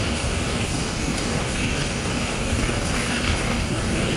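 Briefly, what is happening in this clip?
Steady wind rumble buffeting the action camera's microphone as a mountain bike rides along, with the rolling noise of the bike over the trail mixed in. The noise is loud and unbroken, heaviest in the deep rumble.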